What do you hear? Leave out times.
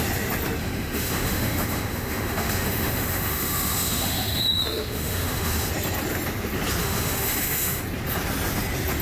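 Double-stack intermodal train of container well cars rolling past.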